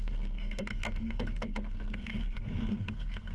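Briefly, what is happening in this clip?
Loud wind buffeting on the microphone, with constant crackling, over water rushing along the hull of a Tartan 10 sailboat sailing heeled over in a fresh breeze.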